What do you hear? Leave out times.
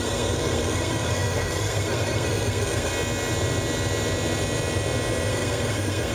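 Boeing 737-800's CFM56 jet engines at high power during the climb-out after take-off, heard from inside the cabin. A steady rush of engine and air noise carries constant high whining fan tones, with no change in level.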